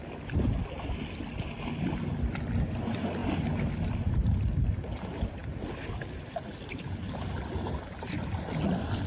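Sea water splashing and lapping as a person swims breaststroke close by, with gusty wind rumble on the microphone.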